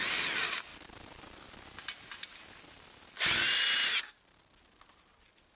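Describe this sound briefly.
A cordless drill-driver spins in about seven short bursts, each with a quick rising whine, as it backs screws out of a flatscreen TV's sheet-metal frame. Quieter handling noise fills the gaps between the bursts.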